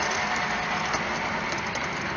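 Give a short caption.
1:32 scale Burlington Zephyr model train running along garden railway track, its wheels rumbling on the rails.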